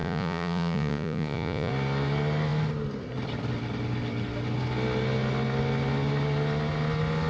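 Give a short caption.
Kawasaki Ninja 150 RR's two-stroke single-cylinder engine running while the bike is ridden.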